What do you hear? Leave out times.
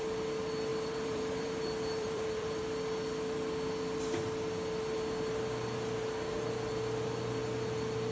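Alca 2030 ACT CNC router running, a steady whine over an even rush of air from the spindle and its extraction.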